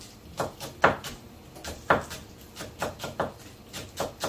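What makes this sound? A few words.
knife chopping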